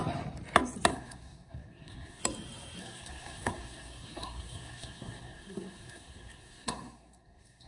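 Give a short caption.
A metal spoon stirs a wet, chunky dipping sauce in a glass bowl, with squelching and scraping broken by several sharp clinks of the spoon against the glass.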